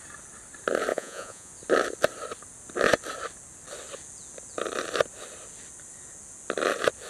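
A knife slicing through a raw onion on a metal pan: short crisp crunches every second or so, with a few sharp clicks of the blade against the pan.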